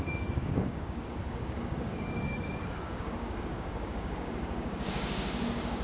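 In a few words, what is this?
bullet train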